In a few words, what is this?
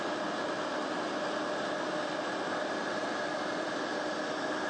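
vacuum cleaner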